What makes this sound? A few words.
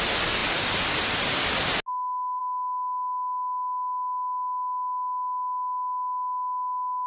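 TV test signal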